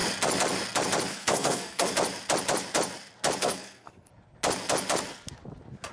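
AR-15 rifle firing a fast string of shots, followed by a second quick burst about a second later.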